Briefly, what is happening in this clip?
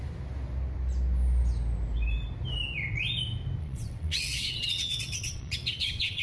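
Orange-headed thrush singing: loud whistled phrases that sweep up and down, separated by short pauses.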